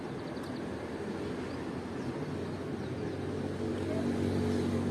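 A steady low mechanical hum with several even tones, growing louder over the second half. A few faint small clicks sound near the start.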